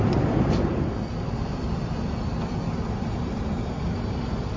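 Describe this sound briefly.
Steady airliner cabin noise, the low rush of engines and airflow heard from inside the cabin.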